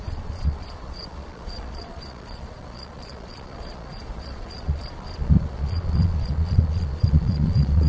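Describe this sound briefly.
Insects chirping in a steady, evenly pulsing high trill.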